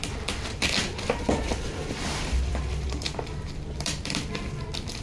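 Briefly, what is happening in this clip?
A plastic-wrapped parcel being slit with a utility knife and pulled open: irregular crinkling and tearing of the plastic wrap, with sharp crackles now and then.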